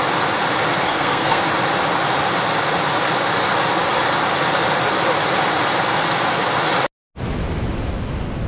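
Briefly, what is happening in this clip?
Steady rush of fast-flowing river water.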